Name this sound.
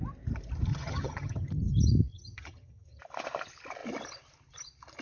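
fish splash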